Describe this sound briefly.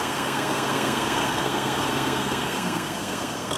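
Kubota M6040SU tractor's four-cylinder diesel engine running under load as it works through deep mud.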